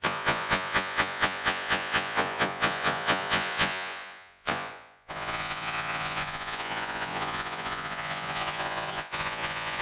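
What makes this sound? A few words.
circular saw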